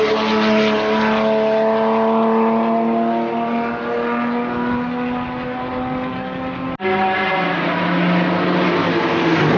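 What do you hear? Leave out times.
BMW Alpina racing car's engine running at high revs, its pitch drifting only slightly.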